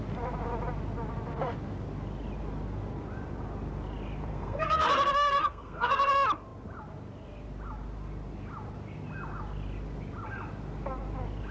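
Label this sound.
goat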